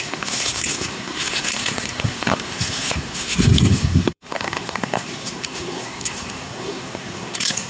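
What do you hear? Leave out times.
Quick, irregular scraping and clicking of a hand-held iron blade scaling and cleaning small snakehead fish.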